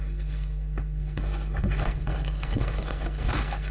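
Light rustling and crinkling of card pieces and a clear plastic cellophane sleeve being handled, with a brief louder rustle about three and a half seconds in.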